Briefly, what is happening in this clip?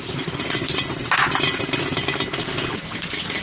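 Dry peanut shells cracked open by hand, a scatter of sharp snaps and short crackles.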